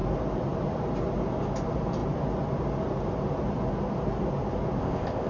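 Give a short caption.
Steady cabin noise of a Boeing 777-300ER airliner in flight.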